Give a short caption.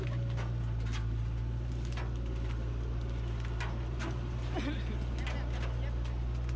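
Dongfeng truck's diesel engine idling steadily.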